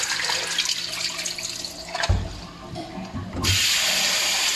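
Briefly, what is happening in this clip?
Kitchen tap running into a stainless steel bowl while raw chicken pieces are rinsed and rubbed by hand, with splashing.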